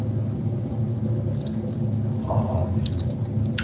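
A few scattered computer keyboard keystrokes, small sharp clicks about one and a half seconds in and a quick cluster near the end, over a low steady hum.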